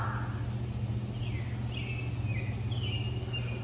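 Outdoor ambience with a steady low hum, and a bird calling a few short, falling notes from about one and a half seconds in.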